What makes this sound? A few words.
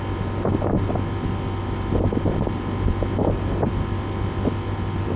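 sword swish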